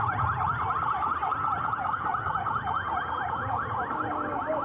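Police vehicle siren sounding a fast yelp, about five rapid pitch sweeps a second, held steady.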